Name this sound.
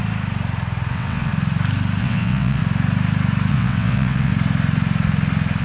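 motorcycle engine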